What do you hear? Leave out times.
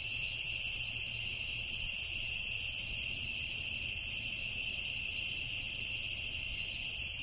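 Crickets shrilling in a steady, unbroken high-pitched chorus.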